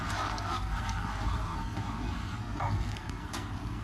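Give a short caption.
Cold water going into hot butter-roasted cornmeal in a frying pan while a wooden spoon stirs, under a steady low hiss.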